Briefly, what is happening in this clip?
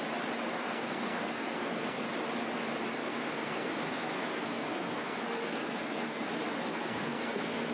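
Steady, loud machinery noise of a running bottling line: a Krones filler and conveyor moving glass bottles, a constant din with a faint steady high whine through it.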